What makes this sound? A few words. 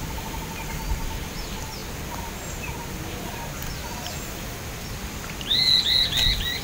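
water splashing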